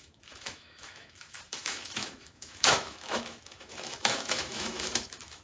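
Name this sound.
plastic wrapper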